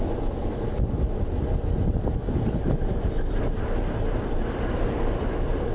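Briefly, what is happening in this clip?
Truck engine and road noise running steadily inside the moving truck's cab.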